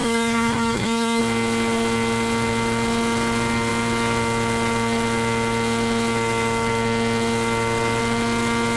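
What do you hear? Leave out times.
RC plane's electric motor and propeller running at a steady throttle: one constant whine with many overtones, over a hiss of rushing air.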